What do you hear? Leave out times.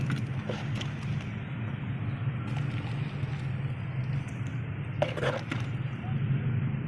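Hand trowel scraping and scooping wet cement mortar and spreading it into a slab mould.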